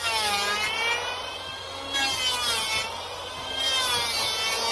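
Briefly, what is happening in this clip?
Saw blade being sharpened with a file: a high-pitched metallic screech in about three long strokes, its pitch dipping and rising within each stroke.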